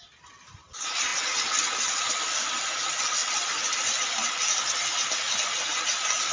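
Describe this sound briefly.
Beef slices and vegetables sizzling steadily on a hot grill pan.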